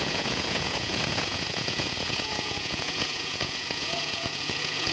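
Black peppercorns being ground in a hand-turned pepper grinder: a steady run of small, rapid crunching clicks.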